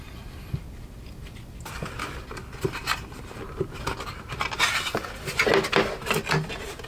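Thin sheet-metal screen being pried and scraped out of a network switch's metal case by hand: scattered scraping and rattling, then sharper metallic clicks and clacks from about four and a half seconds in.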